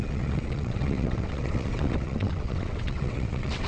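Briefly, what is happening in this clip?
Wind buffeting the microphone over the rumble of a mountain bike riding a bumpy dirt trail. Frequent small clicks and knocks come from the bike over the bumps.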